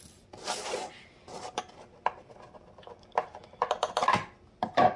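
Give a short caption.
Small nails or pins being worked out of a riker display case and its glass lid handled: scattered light clicks, taps and scrapes.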